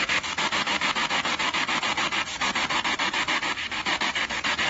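Spirit box radio sweeping through stations: a steady hiss of static chopped into short bursts about nine or ten times a second, with no voices coming through.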